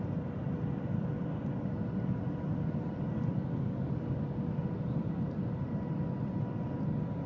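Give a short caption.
Shanghai Maglev train running at speed, heard from inside the cabin.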